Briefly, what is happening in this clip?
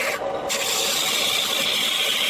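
Hand-held turning tool cutting a spinning wooden spindle on a wood lathe: a continuous rasping, scraping cut over the lathe's steady hum, with a pitch that slides as the tool moves along the profile.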